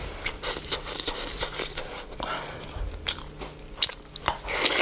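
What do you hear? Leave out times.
Close-up eating sounds of a person tearing and biting into braised lamb leg and chewing it, with many sharp sticky clicks.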